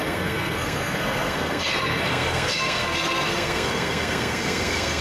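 Factory machinery running with a steady rumble and low hum, and light metallic clatter about two and three seconds in.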